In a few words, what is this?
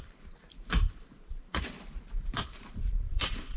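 knocking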